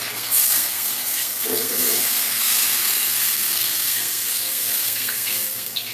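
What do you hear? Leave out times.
Coconut milk poured from a jug into a hot pot of winged beans and tempeh.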